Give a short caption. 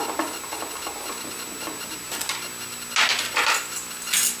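Small brass hinge and latch hardware being unscrewed from a wooden chest with a hand screwdriver.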